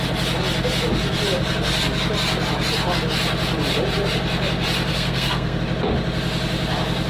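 Hand sanding of a large wooden cupboard-door panel: quick, even back-and-forth rubbing strokes that stop about five and a half seconds in, over a steady machine hum. A single sharp knock follows shortly after.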